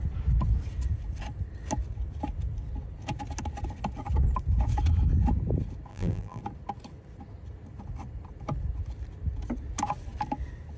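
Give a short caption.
Small clicks, taps and rubbing of gloved hands handling the metal brake lines and plastic wiring connector of an ABS pump unit.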